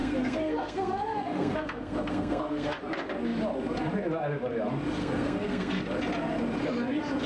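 Background office chatter: several people talking at once, too jumbled to make out, with a steady low hum underneath.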